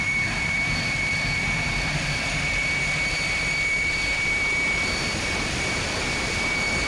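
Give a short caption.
Walter M701-500 centrifugal-compressor turbojet running loudly: a broad jet roar with a steady high whine.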